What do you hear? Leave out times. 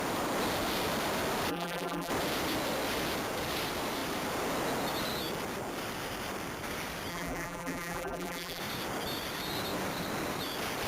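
Steady rush of airflow over the microphone of a camera carried aboard a 1/6 scale BAC IV model glider in soaring flight, with faint short high-pitched whines coming and going.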